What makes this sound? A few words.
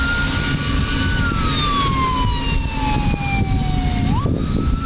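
siren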